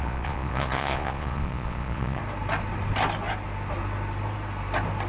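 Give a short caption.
JCB 3DX backhoe loader's diesel engine running steadily while the backhoe arm digs.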